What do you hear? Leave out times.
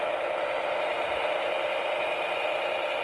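Whine of radio-controlled model construction machines' electric motors and gearboxes, steady, with a pitch that drifts slowly up and down, and a light rattle.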